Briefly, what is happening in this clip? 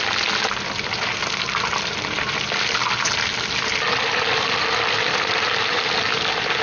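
Whole barracuda frying in hot oil in a wok.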